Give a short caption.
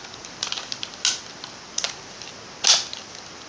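Small irregular clicks and taps from fingers working a laptop screen's video cable connector and tape against the back of the LCD panel.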